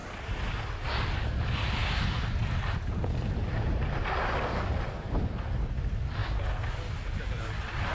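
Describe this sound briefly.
Wind buffeting the microphone while skiing downhill.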